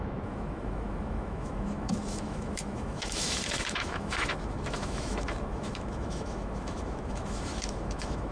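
A sheet of paper rustling as it is picked up and handled, about two and a half seconds in, with a few light taps and clicks before and after, over faint room hiss.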